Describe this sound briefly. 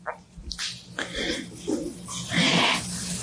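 A quiet pause with faint soft rustles.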